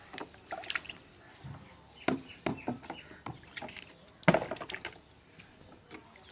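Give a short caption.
Baby splashing and slapping the water in a plastic baby bathtub with his hands: irregular splashes.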